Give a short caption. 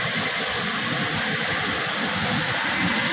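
Fast-flowing river rushing over rocks and rapids: a steady, loud noise of churning water that does not let up.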